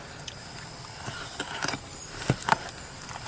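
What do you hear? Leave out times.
Wooden spoon stirring a wet chili-flake sauce in a glass bowl, with a few light, scattered clicks as the spoon knocks against the glass.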